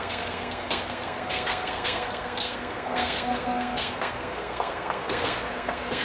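Repair work inside a train carriage: irregular short hissy bursts over a steady background noise.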